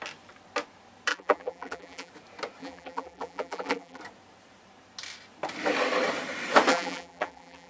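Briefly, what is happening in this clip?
Screws being backed out of the metal lid of an Icom IC-R7100 receiver with a Phillips screwdriver: scattered light clicks and ticks of the driver and screws.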